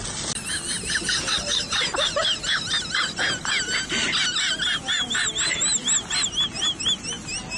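A cat chewing a small treat: quick crunchy bites, about three or four a second, with a series of high, repeated chirping tones over them.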